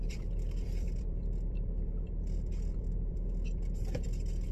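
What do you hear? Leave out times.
Close chewing of crisp french fries, a scatter of small crunches and clicks, over a steady low hum in the car cabin.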